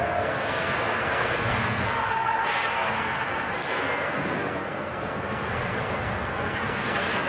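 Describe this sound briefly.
Ice hockey game ambience in an indoor rink: continuous skate and arena noise, with occasional sharp clacks of sticks and puck and a couple of brief held calls from players.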